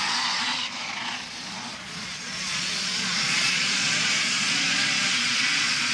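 A pack of motocross motorcycles racing past, their engines revving and buzzing together. The sound eases briefly, then grows louder from about two and a half seconds in as more bikes come through.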